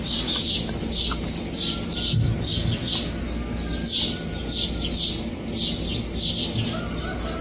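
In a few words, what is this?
bird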